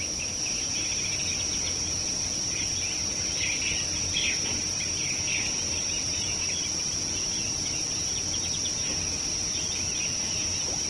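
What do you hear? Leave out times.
A steady, high-pitched drone of insects runs throughout.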